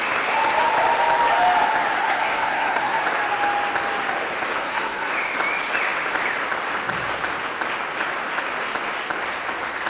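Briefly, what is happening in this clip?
A large audience applauding and cheering right after the band stops.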